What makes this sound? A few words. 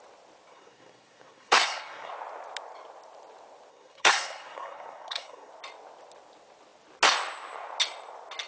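pistol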